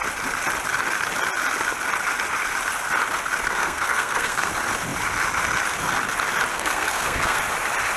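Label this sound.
skis on snow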